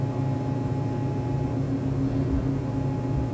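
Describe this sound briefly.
Arc welder running.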